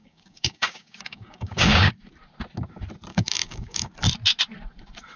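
Plumbing hand tools working on PEX tubing, a PEX pipe cutter and a crimping tool: scattered faint clicks and scrapes, with one louder, brief scrape about one and a half seconds in.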